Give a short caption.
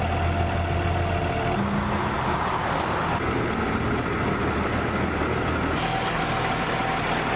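Diesel engine of an asphalt cold milling machine running steadily, with a steady whine over a low drone; the sound changes abruptly several times.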